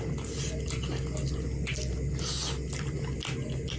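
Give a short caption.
Close-up chewing and biting on chicken biryani, with irregular wet mouth clicks and smacks, over a steady low hum.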